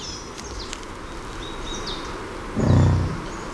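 A bison gives one short, low grunt about three seconds in, over scattered high bird chirps.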